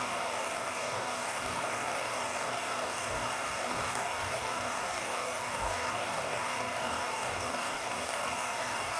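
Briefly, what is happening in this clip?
Steady, unchanging machine hum and hiss with a few constant tones. It does not come from the filmed scene, whose film carries no sound.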